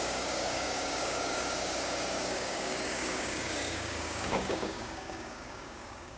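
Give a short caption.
Wood-Mizer portable bandsaw sawmill sawing a board off a log: the engine runs under load while the band blade hisses steadily through the wood.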